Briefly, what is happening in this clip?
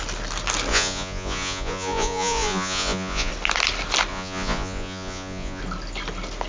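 Plastic cat-treat packets rustling and crinkling.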